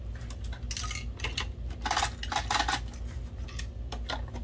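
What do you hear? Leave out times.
Scattered clicks and clacks of plastic parts and a small screwdriver as a projector's cooling fan and its plastic duct are unscrewed and handled.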